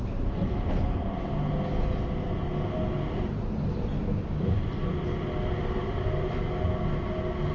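Changi Airport Skytrain, a driverless rubber-tyred people mover, running along its guideway, heard from inside the car: a steady low rumble with a motor whine of several held tones on top. The higher whine briefly fades about three seconds in, then returns.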